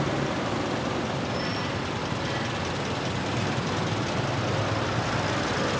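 Steady road traffic noise from cars on a street, an even rumble and hiss with no single event standing out.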